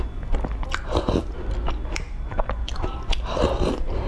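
Chewing and biting a mouthful of walnut shortbread cookie in black bean and black sesame paste, with irregular sharp clicks and wet mouth sounds.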